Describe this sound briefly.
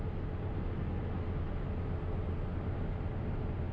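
Steady drone inside the cabin of a Mitsubishi-engined medium bus cruising at speed: deep engine hum mixed with tyre and road noise, unchanging throughout.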